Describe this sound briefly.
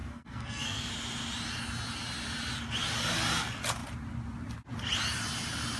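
UDI quadcopter's small electric motors and propellers whining, the pitch rising and falling as the throttle changes.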